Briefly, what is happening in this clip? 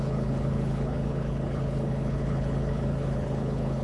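Riding lawn mower engine running at a steady speed while the mower is driven along a road, a constant hum with no change in pitch.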